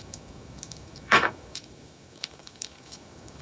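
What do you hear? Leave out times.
Small clicks and light clinks of glass nail polish bottles and their round caps being handled and twisted open. The clicks come in scattered clusters.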